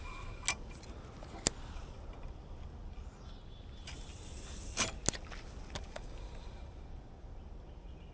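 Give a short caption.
Spinning rod and reel being handled, with a scatter of sharp clicks.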